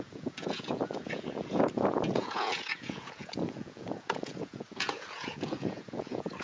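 A steel ladle stirring thick curry in a large aluminium pot: wet sloshing, with irregular clicks and knocks as the ladle strikes and scrapes the pot.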